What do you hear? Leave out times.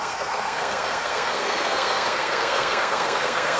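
OO-gauge model train, a Class 47 locomotive with Mk3 coaches and a DVT, running past on the track: a steady whirr and rattle of the motor and wheels on the rails.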